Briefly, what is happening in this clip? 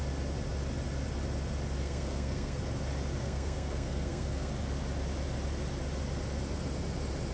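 Cabin noise of an Airbus H125 (AS350 B3 Écureuil) single-turbine helicopter in flight: the Arriel 2B turboshaft and main rotor make a steady, heavy low drone with a constant hiss above it, heard from inside the cockpit.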